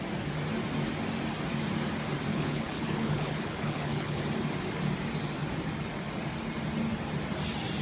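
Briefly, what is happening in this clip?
Steady machinery hum with a hiss over it, the room tone of an aquarium hall from its water pumps and air handling.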